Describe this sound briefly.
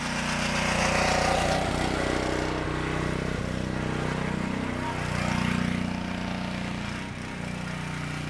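Motor of a power sprayer running steadily under load while its wand sprays the siding, a low hum with a hissing spray on top, its pitch shifting a little now and then.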